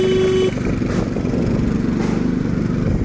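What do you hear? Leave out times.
Motorcycle engine running at a steady pace while riding.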